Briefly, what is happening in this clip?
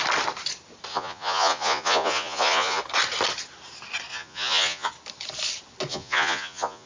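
Scissors cutting paper: a run of short, sharp snips with paper rustling between them as stamped images are cut out of a sheet.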